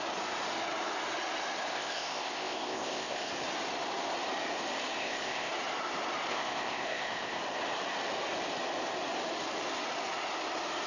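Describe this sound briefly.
A BR232 diesel locomotive's horn blast ends in the first moment.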